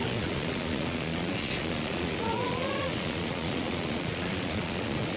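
Steady rushing of the Ōdaru waterfall as a constant noise. A short pitched call sounds once about halfway through.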